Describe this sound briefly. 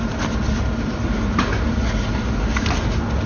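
Steady low hum of indoor shop background, with scattered light clicks and taps from handling packets on a shelf.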